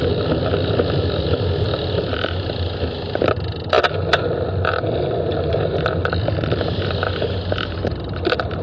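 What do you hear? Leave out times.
Wind and road noise on a bicycle-mounted camera riding in traffic, with the steady hum of nearby vehicles.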